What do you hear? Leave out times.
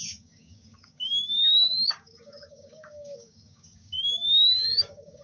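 Male Oriental magpie-robin (kacer) singing.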